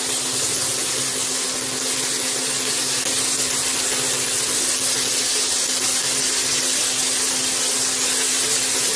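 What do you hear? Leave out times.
Sliced sausage frying in olive oil in a nonstick wok: a steady sizzle, with a faint steady low hum beneath it.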